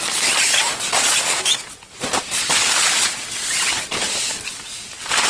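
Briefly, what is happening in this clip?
Nylon tent fabric rustling and swishing in irregular bursts as a groundsheet is pulled and smoothed into place, with small scrapes and clicks.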